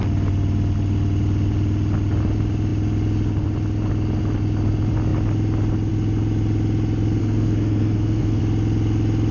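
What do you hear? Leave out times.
Harley-Davidson Street Bob's V-twin engine running at a steady cruise on the road.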